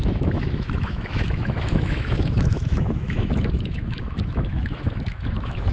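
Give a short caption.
Wind buffeting the microphone over water splashing and lapping around a sea kayak's hull and paddle blades as it is paddled through a choppy sea.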